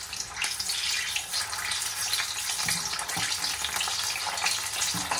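Battered prawns deep-frying in hot sunflower oil: a steady crackling sizzle as the batter starts to puff up.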